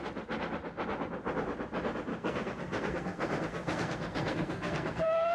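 Steam locomotive working a train, its exhaust beating in a steady rhythm, then about five seconds in its whistle sounding one long steady note.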